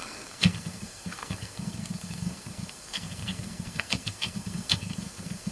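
Small plastic clicks and taps from a prize figure's foot peg being pressed against its clear plastic base, with a low rustle of handling. The peg won't seat in the base's socket.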